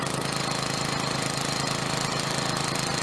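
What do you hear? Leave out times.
Snapper 2650 rear-engine riding mower running while mowing, driven by an 11 hp Briggs & Stratton I/C L-head single-cylinder engine at a steady working speed, with a thin steady whine on top.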